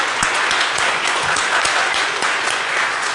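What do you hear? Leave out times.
Church congregation applauding.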